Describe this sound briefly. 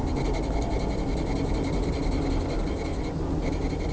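Caran d'Ache Luminance coloured pencil in moss green shading on paper: steady scratchy strokes in short runs.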